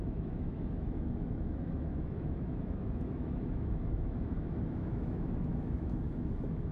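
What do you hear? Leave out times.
Steady road and tyre noise with engine hum inside a car cabin as the car cruises along a multi-lane road.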